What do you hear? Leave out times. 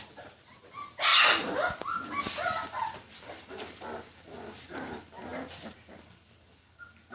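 Rhodesian Ridgeback puppies play-fighting, making a string of short growls and yips.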